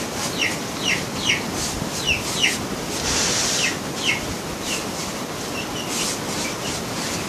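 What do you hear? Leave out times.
Birds chirping.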